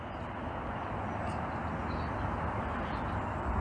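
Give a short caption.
Outdoor ambience.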